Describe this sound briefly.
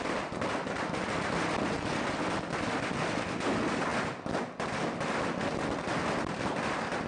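A 1000-wala chain of firecrackers going off in a rapid stream of sharp cracks.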